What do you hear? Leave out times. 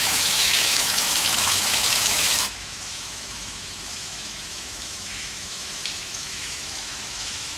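Running shower water spraying down in a steady hiss.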